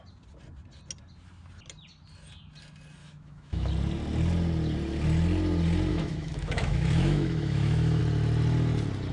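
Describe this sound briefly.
A few light metallic clicks from a wrench on a tie-rod adjuster.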